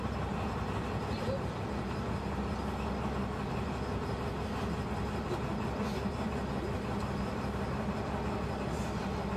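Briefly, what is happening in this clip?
V22 diesel shunting locomotive running along the track, heard from on board.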